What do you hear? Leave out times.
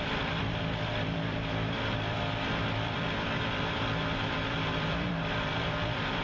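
Mercedes-Benz SLS AMG GT3's 6.2-litre V8 racing engine heard from inside the cockpit at racing speed: its pitch climbs in each gear and falls back at each shift, several times.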